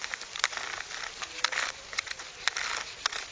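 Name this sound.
hand plane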